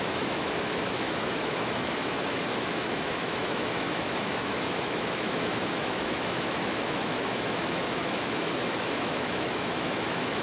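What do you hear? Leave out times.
A steady, even hiss that does not change, with no separate knocks, tones or other events.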